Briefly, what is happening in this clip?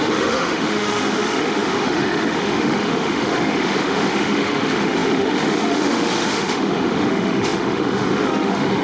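Intermodal freight train rolling past close by: a steady rumble of wheels on rail and rattling wagons, with a clickety-clack of the wheels over rail joints.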